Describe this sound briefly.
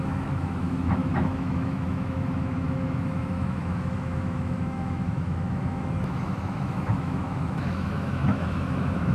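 Hyundai crawler excavator's diesel engine running steadily, with a few short knocks from the bucket working against the earth and rock of the hillside.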